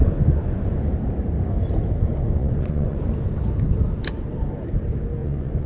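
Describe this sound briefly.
Wind buffeting an outdoor camera microphone.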